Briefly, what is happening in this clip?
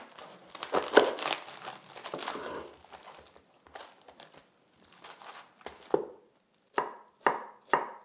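Chef's knife cutting a pointed cabbage on a wooden board.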